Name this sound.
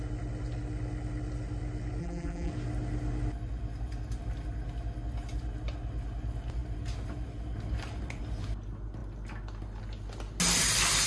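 water tap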